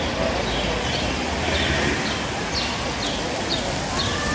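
A kitten chewing raw chicken pieces, with short bird chirps repeating over a low street hum.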